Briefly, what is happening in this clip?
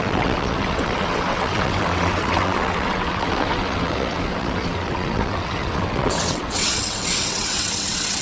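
Wind and sea noise on a chest-mounted action camera's microphone, with the mechanical whir of a Shimano Twin Power 4000XG spinning reel being cranked to retrieve a jig.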